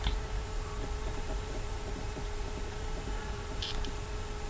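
Low steady electrical hum with a faint steady whine: the background of the recording. There is a faint click just after the start and another brief faint click near the end.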